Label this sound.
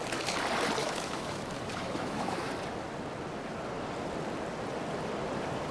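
otter in water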